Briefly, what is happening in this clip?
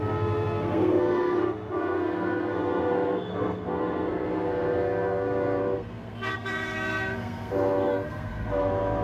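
Semi-truck air horns blowing long, held blasts, several pitches sounding together as a chord, with a few short breaks. A low diesel engine rumble runs underneath.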